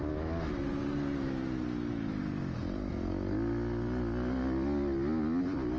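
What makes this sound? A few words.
dirt bike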